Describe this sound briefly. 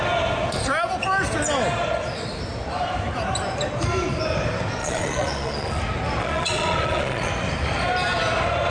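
Basketball game sound in a gym: a ball bouncing on the hardwood court with scattered knocks, under players' and spectators' voices calling out and chattering.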